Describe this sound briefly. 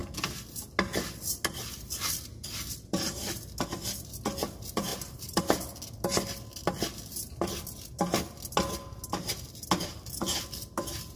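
Wooden spoon stirring long-grain rice in olive oil in a nonstick skillet, toasting the rice.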